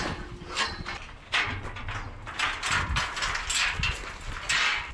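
Galvanised steel sheep hurdles rattling and clanking as they are handled and moved, a run of irregular metal knocks, with sheep shuffling about in the pen.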